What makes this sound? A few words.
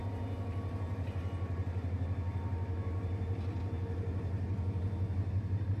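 diesel locomotive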